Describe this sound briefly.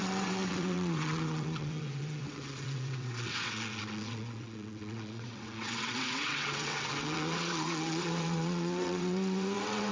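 Fiat Cinquecento rally car driven hard round a tight tarmac course: the engine revs up and down again and again through gear changes and braking, with tyres squealing.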